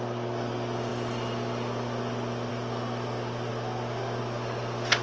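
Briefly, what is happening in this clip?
LG microwave oven running while heating a frozen meal: a steady low electrical hum.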